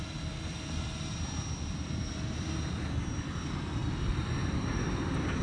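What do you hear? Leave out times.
Walkera V450D03 electric RC helicopter in flight, heard from a distance: a steady high-pitched whine from its motor and rotor, over low rumble from wind on the microphone.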